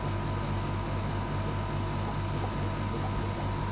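Steady low hum of aquarium equipment running, with a faint hiss of water.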